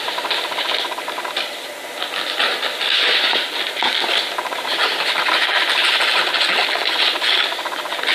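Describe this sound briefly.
A nail file rasping against a green-winged macaw's claws in quick, fine strokes.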